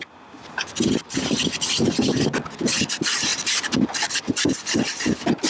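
A cloth rag wiping Danish oil onto the side of a wooden box, in quick, uneven rubbing strokes across the wood. A couple of sharp taps come near the start.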